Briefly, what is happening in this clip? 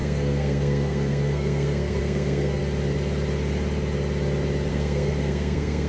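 Honda CBR1100XX Blackbird's inline-four engine idling steadily on its first start-up.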